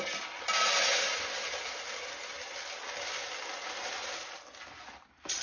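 Whole coffee beans pouring in a steady stream into a storage jar. The pour grows loud about half a second in, thins out and breaks off briefly near the end, then starts again.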